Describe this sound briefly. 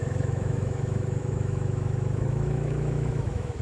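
Motorcycle engine running at low road speed, heard from the rider's seat.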